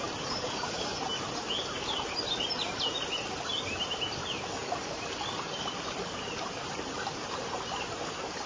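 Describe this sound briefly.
Water from a stone-column garden fountain steadily trickling and splashing onto pebbles.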